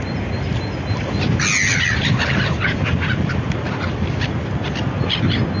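Black-headed gulls calling: a loud cluster of calls about one and a half seconds in, a few shorter calls after it, and another couple of calls near the end, over steady low background noise.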